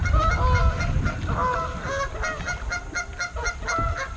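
Geese honking, a run of short repeated calls, over a low rumble that is strongest in the first two seconds.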